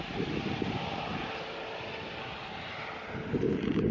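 Rescue helicopter flying away, its rotor and engine noise steadily fading. Wind buffets the microphone near the end.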